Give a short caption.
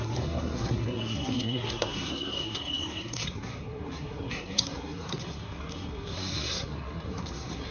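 Close-miked chewing and mouth sounds of someone eating chicken biryani by hand, with many small wet clicks scattered throughout.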